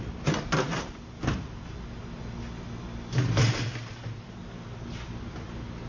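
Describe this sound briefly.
Sheet-metal parts of a microwave oven being handled during teardown.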